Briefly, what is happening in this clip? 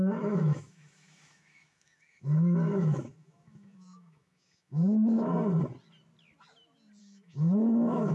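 Lions roaring in a bout.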